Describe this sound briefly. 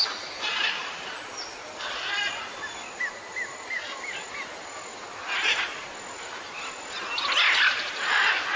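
Birds calling in the wild: repeated short chirps and trilled calls.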